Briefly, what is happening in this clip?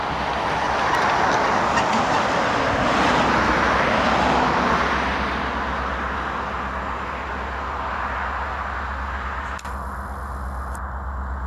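Road traffic passing close by, several cars and trucks each swelling and fading as they go by, over a steady low rumble from an approaching freight train's diesel locomotives.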